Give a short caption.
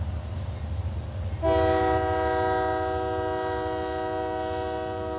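Union Pacific diesel freight locomotive's multi-chime air horn sounding long, long, short, long, the last blast held on, which is the grade-crossing warning signal. Under it runs the steady low rumble of the passing locomotives and train.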